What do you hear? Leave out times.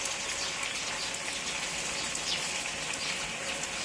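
Steady rainfall, an even hiss scattered with many small sharp drip and splash ticks.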